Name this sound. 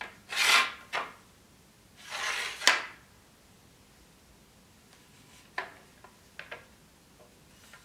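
cloth rubbing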